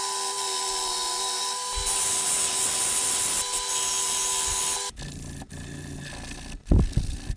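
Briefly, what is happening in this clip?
Small benchtop belt sander running with a steady whine while a wooden hammer handle is pressed against the belt.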